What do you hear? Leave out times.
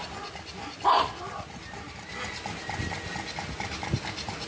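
A pug panting steadily.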